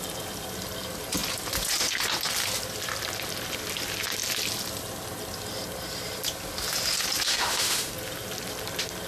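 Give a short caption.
Clear slime full of Orbeez water beads being squeezed and kneaded by hand.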